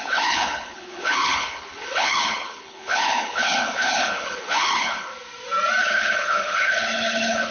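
Small FPV quadcopter's brushless motors and propellers whining, the pitch rising and falling again and again as the throttle is worked, then settling into a steadier hover tone about six seconds in.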